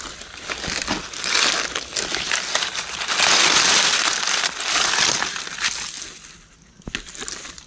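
Dry leaf litter crackling and rustling as a hand pushes through it to pick a mushroom, loudest in the middle and dying away near the end with a single sharp crack.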